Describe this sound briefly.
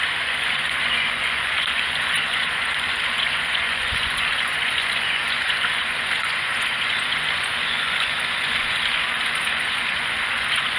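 Garden hose running water into a plastic watering can: a steady splashing trickle.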